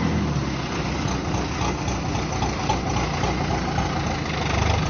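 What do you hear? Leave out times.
Diesel tractor engines running.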